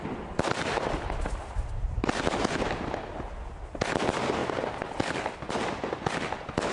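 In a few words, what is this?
fireworks battery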